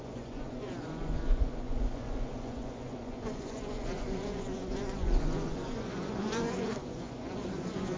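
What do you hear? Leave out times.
Honeybees buzzing in flight around their hives: a steady, wavering hum of many bees.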